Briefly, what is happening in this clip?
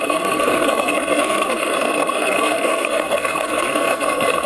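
Drift trike rolling fast downhill on asphalt.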